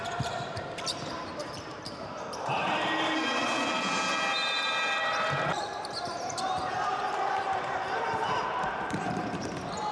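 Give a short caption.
Live arena sound from a basketball game: a ball bouncing on the hardwood court amid voices of players and crowd echoing in a large hall.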